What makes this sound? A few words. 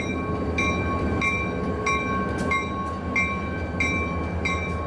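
locomotive bell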